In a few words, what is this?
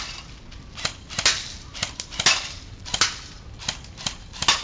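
airsoft gun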